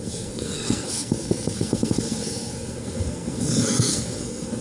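Steady low hum of a space heater running, with a quick run of about a dozen clicks about half a second in and a burst of bedding rustling near the end.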